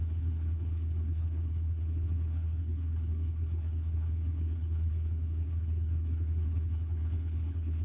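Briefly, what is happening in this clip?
Van's RV-4 light aircraft's piston engine and propeller running at steady cruise, heard from inside the cockpit as a loud, unchanging drone with a strong low hum and a hiss above it.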